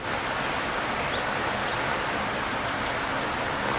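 A steady rushing noise of moving air starts abruptly just after the beginning and holds evenly, with a few faint bird chirps over it.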